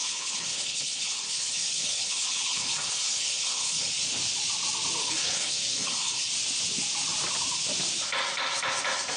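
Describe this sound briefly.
A steady high insect drone with faint repeated chirps.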